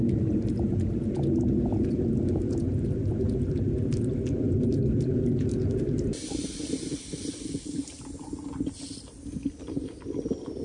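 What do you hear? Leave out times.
Low, unsteady rumble of wind buffeting the microphone outdoors, with faint scattered ticks of drizzle.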